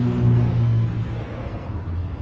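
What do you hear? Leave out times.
Road traffic passing: the rush of car tyres on the road.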